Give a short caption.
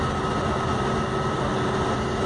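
Volvo B8RLE bus's diesel engine and driveline running, heard from inside the passenger saloon as a steady drone with a constant hum and higher whine over an even rumble.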